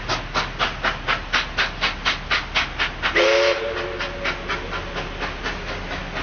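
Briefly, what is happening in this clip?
Baldwin-built NSW 59 class 2-8-2 steam locomotive 5910 working a train.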